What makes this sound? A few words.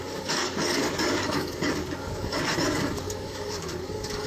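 hydraulic breaker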